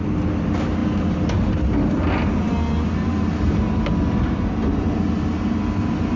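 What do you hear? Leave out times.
Excavator engine and hydraulics running steadily while a hydraulic demolition shear bites into and tears the steel tank of a scrap tanker truck. A handful of sharp metallic bangs and creaks of the sheet steel giving way come through the drone.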